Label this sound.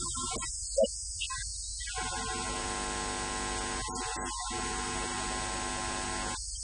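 electrical hum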